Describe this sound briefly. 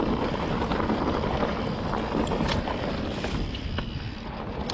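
Mountain bike rolling over a trail of loose, sharp stones.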